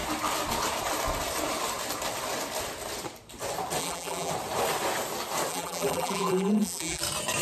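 Handling noise of packaged shopping items, ending in a few sharp metallic clicks and clatters near the end, as of metal kitchen tongs being handled and set down.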